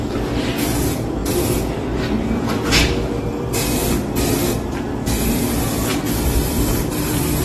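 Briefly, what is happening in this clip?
Aerosol can of 2K high-temp ceramic engine paint hissing as gloss black is sprayed onto an engine block, in long bursts with short breaks between passes.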